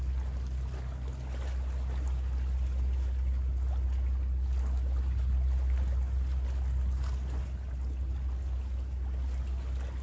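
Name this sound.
water waves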